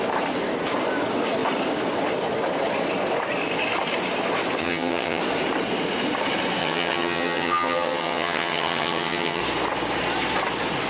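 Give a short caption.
Knox & Kane Railroad passenger coaches rolling along the rails.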